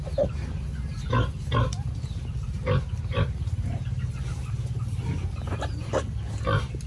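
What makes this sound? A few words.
pig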